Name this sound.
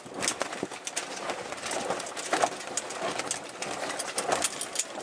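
wind and water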